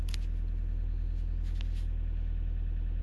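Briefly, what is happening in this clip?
Toyota Previa's 2.0 D-4D four-cylinder turbodiesel just after a cold start at about freezing.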